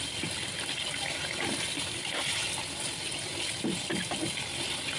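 Spatula stirring chicken wings and tofu through a simmering soy-sauce gravy in a granite-coated wok: faint scraping and light knocks against the pan, a few louder knocks about four seconds in, over a soft bubbling simmer.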